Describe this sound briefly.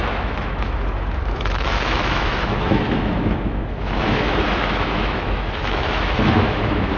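Dense, continuous barrage of skyscraper fireworks, a rapid run of booms and crackling reports with no gaps.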